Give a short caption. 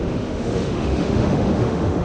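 Ocean surf washing against the boulders of a rock jetty, with wind buffeting the microphone.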